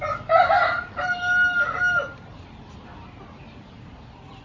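A rooster crowing once: a few short broken notes, then a long held note that drops in pitch at the end.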